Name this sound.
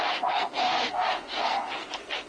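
panting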